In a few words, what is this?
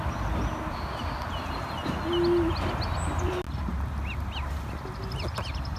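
duckling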